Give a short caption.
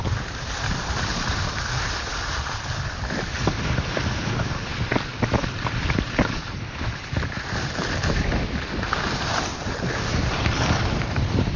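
Wind buffeting the microphone of a camera worn by a skier going downhill, a steady low rumble over the hiss and scrape of skis running on snow.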